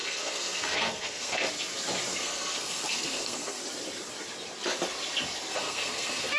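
Water running in a shower cubicle with a few sharp knocks, then a loud squeal that rises and falls as the wooden cubicle door is pulled on its hinges, near the end.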